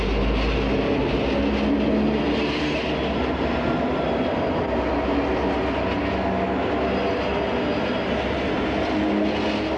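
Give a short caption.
Diesel locomotives of a freight train pulling forward and passing close by, their engines running.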